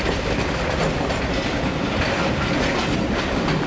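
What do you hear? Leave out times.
Carriages of a train hauled by the LNER V2 steam locomotive 4771 Green Arrow, running along heard from an open carriage window. Steady rumbling run with repeated clicks of the wheels over rail joints and pointwork.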